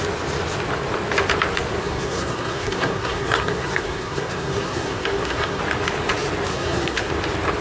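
Paper pages of a sketchbook being turned by hand: soft rustles and crisp flicks and taps of paper, with louder clusters around one and three seconds in. A steady hum runs underneath.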